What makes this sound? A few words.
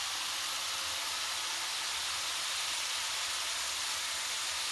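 model train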